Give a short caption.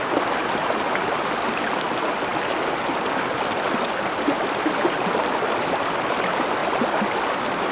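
Shallow, rocky river running over and between stones: a steady, faint rush of flowing water.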